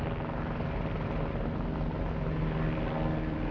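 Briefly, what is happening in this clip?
Eurocopter AS 350 Écureuil helicopter flying with a water bucket slung underneath: steady rotor beat and turbine sound.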